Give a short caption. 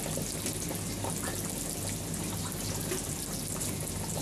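Thin curry gravy bubbling at a boil in an aluminium kadai, with a few small pops and light taps.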